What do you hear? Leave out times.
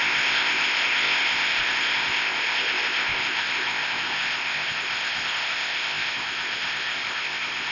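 Cave streamway running over small waterfalls and cascades: a steady rush of water.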